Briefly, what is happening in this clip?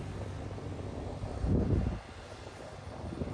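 J-10 jet flying past.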